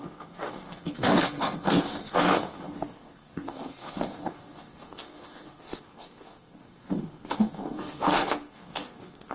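Plastic shower curtain rustling and scraping in several short bursts, a cluster of three loud ones about a second in and another near the end, as a cat paws and pounces at it.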